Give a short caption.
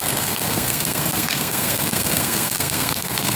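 Fire crackling: a continuous irregular run of sharp pops and snaps over a steady low rush of burning.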